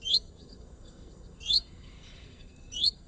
Unnamed Road, Malton, UK - chiffchaff and tractor ...
chiffchaff and tractor ... chiffchaff call ... juxta-positioned with the mating call of a reversing tractor ... loading bales onto an articulated lorry in the middle of a field ...